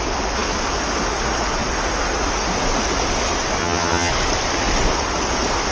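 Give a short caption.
Steady rush of a small river flowing over stones, with an even high hiss above it.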